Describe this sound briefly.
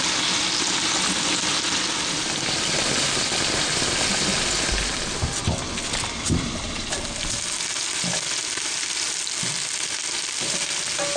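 Food sizzling in a frying pan while it is stirred, a utensil clicking and scraping against the pan.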